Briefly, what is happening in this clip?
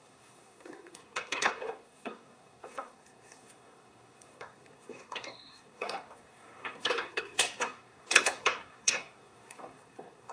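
Irregular metallic clinks and clanks of hand tools knocking against metal engine parts, some single and some in quick runs of several clicks.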